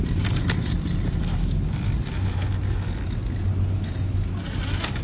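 Electric RC scale rock crawler climbing rock: its motor and geared drivetrain run with a steady low hum and a faint high whine. Sharp clicks and scrapes come from the tyres and chassis on the rock.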